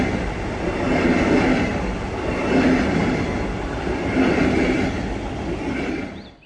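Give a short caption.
Electric locomotive and double-deck coaches passing close by at speed: the locomotive's tone falls in pitch as it goes past.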